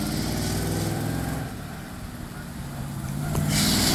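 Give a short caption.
Monster school bus's engine revving up under hard acceleration, in two surges.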